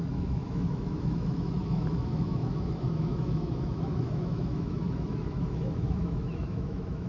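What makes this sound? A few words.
machinery rumble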